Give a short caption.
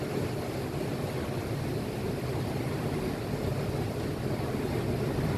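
Steady rushing noise of tropical-storm wind and heavy surf breaking against a sea wall.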